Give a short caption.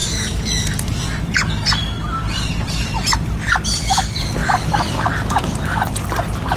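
Birds squawking and chirping over and over above a steady low hum.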